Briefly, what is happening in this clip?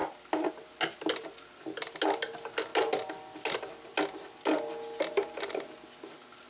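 Screwdriver working out a wood screw that holds a brass clock movement in its wooden case.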